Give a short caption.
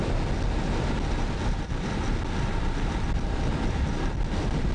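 Wind buffeting the microphone of a camera riding on a moving road bike: a loud, steady rushing rumble.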